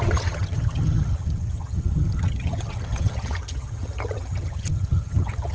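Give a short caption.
Kayak paddle strokes, the double blade dipping and splashing in the water with scattered drips, under a low wind rumble on the microphone that swells and fades.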